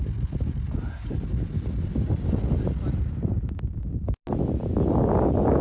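Wind buffeting a phone's microphone: a loud, uneven low rumble. It cuts out for an instant a little over four seconds in, then carries on.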